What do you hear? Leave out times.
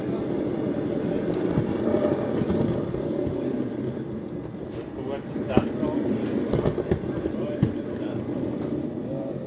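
Steady hum and rolling rumble of a model train's motor car running along the track, carried straight into the camera clamped to it by a magnet, with a few sharp clicks along the way.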